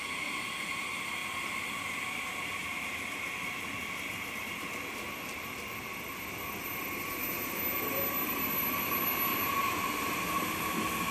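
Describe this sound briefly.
A double-deck regional express train running slowly along the tracks with a steady high-pitched whine over its rumble.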